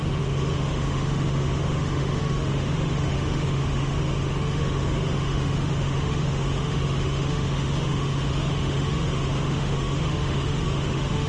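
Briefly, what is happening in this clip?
Helicopter in flight: a loud, steady drone of its turbine engine and rotors with a strong low hum.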